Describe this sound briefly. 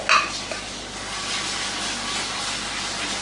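White acrylic paint squeezed from a plastic squeeze bottle onto the canvas: a soft hiss.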